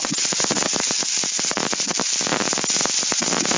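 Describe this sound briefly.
Chopped onions frying in hot oil in a pan, a loud, steady sizzle thick with fine crackles as they are stirred.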